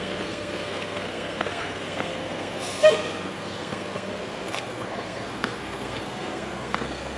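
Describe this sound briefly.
Street traffic outdoors.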